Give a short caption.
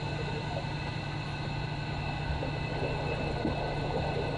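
Steady underwater hum of swimming-pool machinery heard through the water: a constant low hum with several steady high tones over it, and faint irregular crackling.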